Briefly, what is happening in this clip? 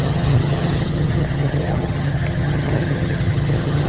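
Sportfishing boat's engines running under way with a steady low rumble and a few short knocks.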